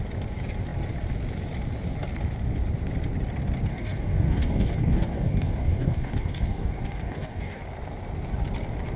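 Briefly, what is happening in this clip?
Bicycle rolling along a path, its tyres giving a steady low rumble with scattered small clicks and ticks.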